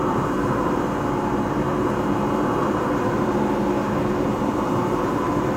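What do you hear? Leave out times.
Haas CNC vertical milling machine cutting a round metal hub under flood coolant: steady spindle and cutting noise with coolant spraying.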